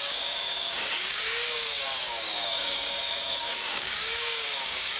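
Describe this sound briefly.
Electric angle grinder grinding down excess weld on a steel frame, running continuously with a grinding hiss.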